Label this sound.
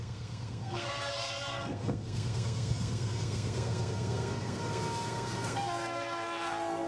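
freight train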